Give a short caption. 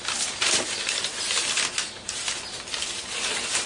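Paper packing rustling and crinkling as hands dig through shredded paper in a cardboard shipping box, with irregular scratchy crackles and a few louder rustles.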